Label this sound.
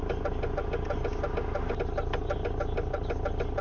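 truck engine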